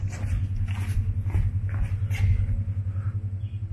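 A steady low hum runs throughout, with scattered soft clicks and knocks over it.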